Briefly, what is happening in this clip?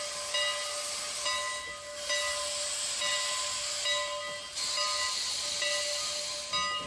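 Strasburg Rail Road No. 89, a 2-6-0 steam locomotive, pulling out.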